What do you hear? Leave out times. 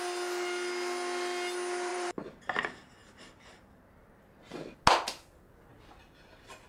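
Table-mounted router with a bearing-guided edge bit running at a steady high whine while it rounds over the edges of wooden drawer slats, its tone shifting slightly as each pass is taken.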